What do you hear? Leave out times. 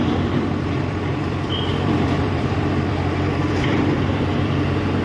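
A Komatsu PC85 excavator's diesel engine running steadily at close range, with a few scattered metallic clanks as a heavy steel support frame is moved.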